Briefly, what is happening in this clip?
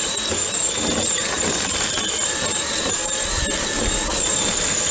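Electric drive motor and gearbox of an Axial Trail Honcho RC crawler on RC4WD EVO Predator rubber snow tracks, whining steadily high, the pitch wavering with the throttle as the tracks churn through snow.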